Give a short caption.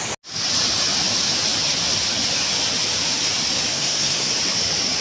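Falling water of a waterfall and rocky stream.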